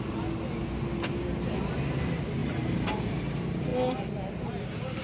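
A tractor's diesel engine running steadily at low speed, with indistinct voices talking over it.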